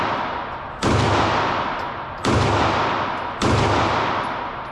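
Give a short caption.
9mm Glock 19 pistol fired at a slow, even pace.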